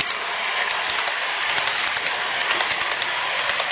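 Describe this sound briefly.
KATO N-gauge model trains running on the track: a steady high whirr with fast, dense clicking of the small wheels over the rails and joints.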